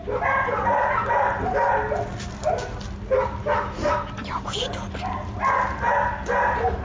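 Dogs barking in short, repeated calls, about two a second, with brief pauses between runs.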